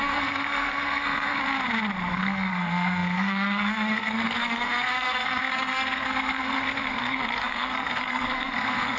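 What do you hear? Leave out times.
The 30cc two-stroke petrol engine of an RC racing catamaran with a tuned pipe, heard on board right beside the engine, running hard at high revs.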